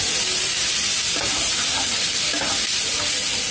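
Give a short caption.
Sliced bitter gourd, egg, onion and chillies sizzling in oil in a frying pan as a spatula stirs them. The spatula scrapes and taps the pan now and then.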